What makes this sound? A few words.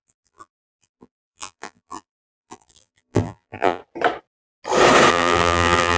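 hair dryer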